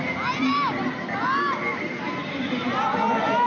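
Children shouting and cheering over a babble of voices, with several high-pitched yells that rise and fall.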